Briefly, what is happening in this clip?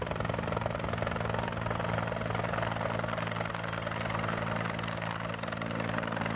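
Bell 412 helicopter's twin turbines and four-bladed main rotor, hovering low and setting down on its skids: a steady rotor thrum under a high turbine whine.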